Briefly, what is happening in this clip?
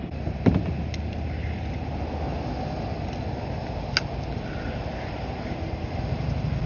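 Steady low outdoor rumble on the water.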